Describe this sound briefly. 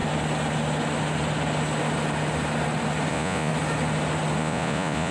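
Yanmar AW70V combine harvester running steadily close by, its diesel engine and machinery making a constant loud drone.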